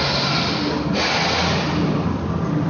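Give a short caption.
A man breathing hard with exertion during bodyweight floor exercise.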